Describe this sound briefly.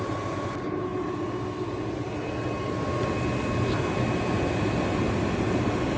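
Electric radiator cooling fan on a truck, run straight off the battery with its control wire touched to ground.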